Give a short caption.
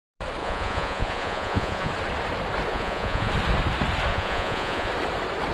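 Whitewater of a river rapid rushing and splashing around an open canoe.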